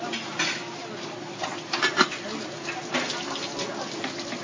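Water from a hose splashing over freshly cut shellfish meat as it is rinsed, with several sharp clicks and knocks from the meat and knife being handled on the board.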